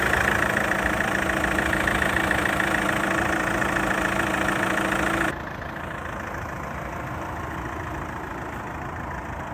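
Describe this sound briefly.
Daewoo Winstorm's VCDi 16V four-cylinder turbodiesel idling steadily, close up with the bonnet open.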